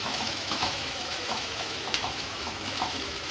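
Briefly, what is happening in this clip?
Ginger-garlic paste and sliced onions sizzling in hot oil in a nonstick kadai while being stirred with a wooden spatula, sautéed to cook off the paste's raw smell.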